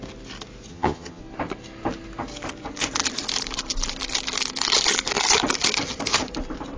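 Shiny plastic wrapper of a 2010 Topps baseball card pack being torn open and crinkled in the hands. A few light clicks come first, then a dense crinkling that is loudest a little past the middle and dies down near the end.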